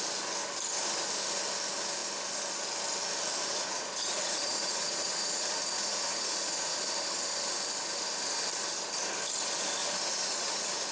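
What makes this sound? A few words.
mechanical whir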